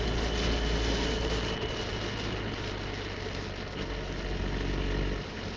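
BMW R1250 GSA's boxer-twin engine running steadily while riding at road speed, under a steady rush of wind and road noise. The engine's low rumble and overall level drop about five seconds in.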